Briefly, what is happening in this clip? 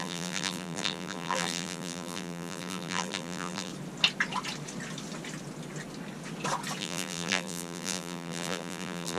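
Handling sounds of a freshly caught whitefish and ice-fishing gear.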